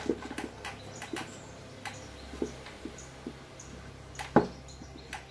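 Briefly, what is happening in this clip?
Mallet blows tapping a needle bearing into its seat in a Bajaj CT 100 aluminium gearbox casing.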